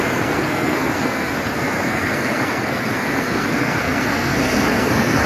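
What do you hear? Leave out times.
Small waves breaking and washing up a sandy beach: a steady rush of surf that swells and eases as each wave comes in.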